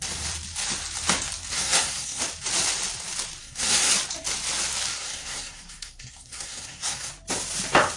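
Plastic bags and plastic wrapping crinkling and rustling as they are handled and pulled apart, on and off, over a low steady hum.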